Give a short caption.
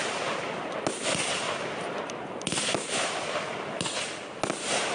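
Freestyle 50/50 multi-shot consumer firework battery firing shot after shot.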